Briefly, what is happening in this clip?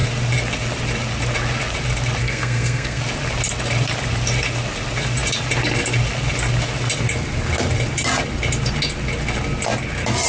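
Metal ladle stirring liver pieces in a nonstick wok.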